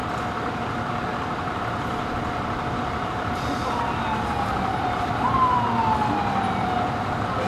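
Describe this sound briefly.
Steady low rumble of idling vehicles with a constant hum.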